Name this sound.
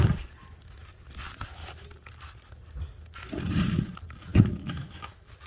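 handling noise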